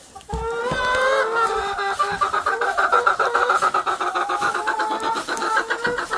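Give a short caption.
Hens clucking close by.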